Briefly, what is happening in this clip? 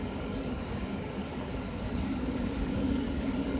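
Class 37 diesel locomotive engine running with a steady low drone as it hauls a train slowly over the points.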